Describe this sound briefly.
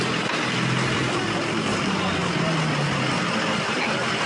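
Off-road pickup truck's engine running as it drives toward and over the edge of a washout, its pitch slowly rising and falling.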